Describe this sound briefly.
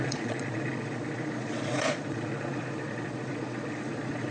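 Light clicks and taps of a plastic action figure being handled and repositioned by hand.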